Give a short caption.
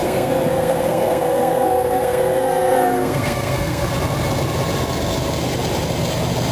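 CSX freight train passing close by.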